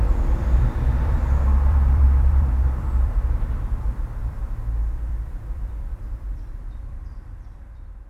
Duclair, France - Duclair bells
Short recording of the Duclair bells ringing ten.